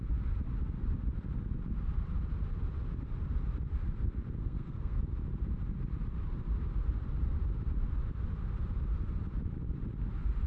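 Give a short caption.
A car driving along a road, heard as a steady deep rumble of road and wind noise with no distinct engine note.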